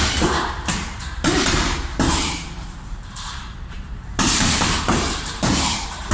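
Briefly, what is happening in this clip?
Gloved punches landing on a hanging heavy punching bag, in short combinations.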